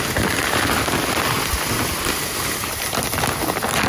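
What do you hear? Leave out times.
Loose vermiculite insulation granules pouring from a large bag down a chimney flue: a steady hiss of granules with scattered light ticks.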